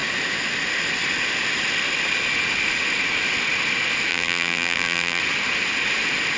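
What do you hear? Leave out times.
Steady rush of river whitewater: water pouring over a low dam spillway and churning in the standing wave below, close to the microphone.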